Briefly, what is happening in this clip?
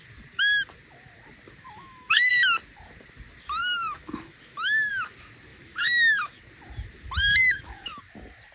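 Small tortoiseshell kitten mewing repeatedly.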